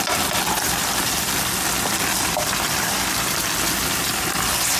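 Eggplant and minced chicken adobo sizzling steadily in butter in a nonstick pan, lid off, with two quick clicks of a spatula against the pan near the start.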